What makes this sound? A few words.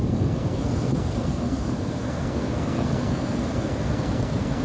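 ocean surf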